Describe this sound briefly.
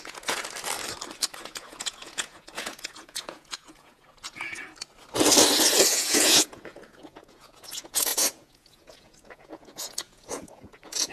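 Close-miked eating sounds: irregular crunching, tearing and chewing of food.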